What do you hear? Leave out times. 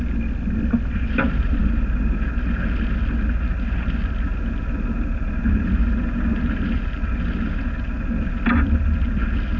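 A sailing yacht's inboard diesel engine running steadily at low speed. There are a few light knocks.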